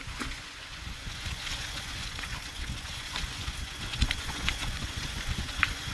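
GT Zaskar 100 Carbon Team mountain bike rolling along a paved road: a steady tyre hiss with scattered irregular clicks and ticks, over a low, uneven rumble of wind on the microphone.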